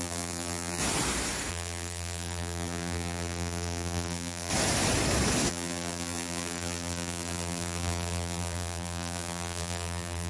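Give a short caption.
Small waves breaking and washing up over sand and pebbles.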